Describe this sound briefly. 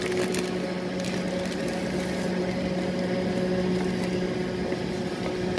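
A steady mechanical hum, like a small motor running, with the crinkling and rustling of a plastic courier mailer and a paper invoice being handled.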